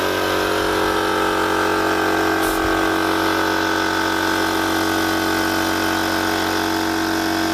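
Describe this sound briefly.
Small portable piston air compressor running steadily as it pumps up its tank, a constant mechanical hum with a higher whine over it.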